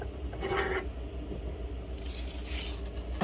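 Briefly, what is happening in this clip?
Glass lid being taken off a frying skillet and handled: a soft scrape, a short hiss.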